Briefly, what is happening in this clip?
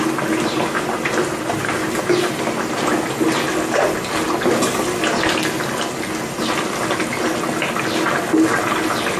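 Chicken green curry simmering in a pot, bubbling steadily, with a few light knocks now and then.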